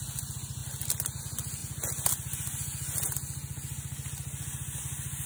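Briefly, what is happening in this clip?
Spray lance hissing steadily as herbicide mix is sprayed onto undergrowth, over the constant hum of the Robin 3.5 hp engine driving the power-sprayer pump. A few short clicks come through.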